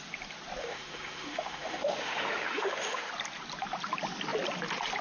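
Water splashing and trickling lightly around a small boat on a river, with scattered small clicks and plops that grow louder toward the end.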